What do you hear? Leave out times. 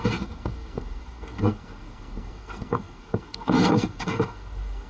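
Brass gasoline blowtorch being reassembled by hand: irregular metallic clicks and taps as parts meet, with a few short spells of rubbing and scraping as the burner assembly is turned onto the tank.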